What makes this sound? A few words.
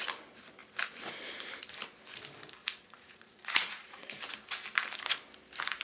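fabric crinkling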